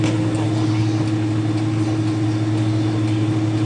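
Steady low electric hum from a running kitchen appliance motor, with a few faint light clicks of a small knife working a shallot over a wooden board.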